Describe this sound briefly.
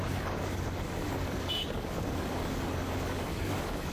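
Motorcycle engine running steadily while riding at road speed, with wind rushing over the microphone.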